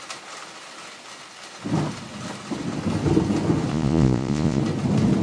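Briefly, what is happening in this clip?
Steady rain falling with a faint crackle of drops.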